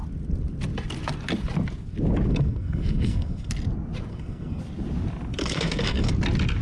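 Scattered clicks, knocks and clatter of fishing gear being handled on a plastic fishing kayak's deck, with two longer rustling stretches over a steady low rumble.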